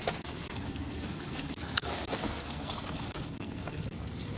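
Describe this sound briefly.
Shallow bay water lapping and sloshing against shoreline rocks, a steady wash of water noise.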